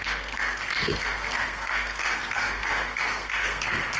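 Audience clapping in unison, about three claps a second.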